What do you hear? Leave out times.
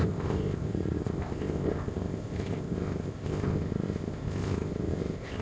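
Grey tabby cat purring softly and steadily while its head is stroked, a sign that it is content.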